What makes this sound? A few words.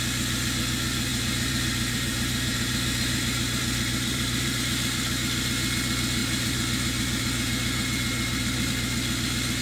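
truck engine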